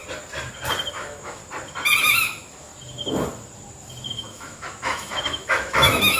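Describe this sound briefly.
A dog whining in short, high-pitched cries in about five bouts, eager for a hidden toy.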